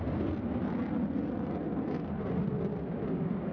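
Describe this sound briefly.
Jet roar from the F-22 Raptor's twin Pratt & Whitney F119 turbofans as it takes off and climbs away overhead.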